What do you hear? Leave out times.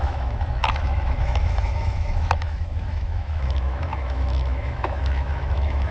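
Bicycle and trailer tyres rolling steadily over a paved path, with a strong low rumble of wind buffeting the microphone and a few sharp clicks from the wheels and frame.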